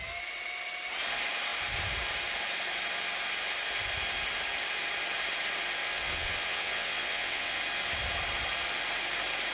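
Power drill spinning a homemade mixing paddle, a frother fitted with two strips of timber, in a plastic cup of acrylic paint and pouring medium. The motor whine rises as it speeds up, then about one and a half seconds in jumps louder and runs steady at full speed.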